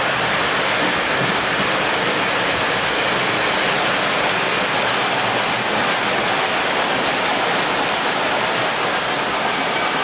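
O-gauge tinplate model trains running on the layout track: a steady rumble and clatter of wheels rolling over the rails.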